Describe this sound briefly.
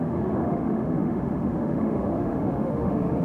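A twin-engine jet airliner climbing away after takeoff, its engines a steady low rumble.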